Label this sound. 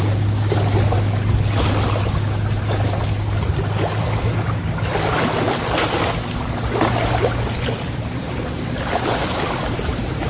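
motorboat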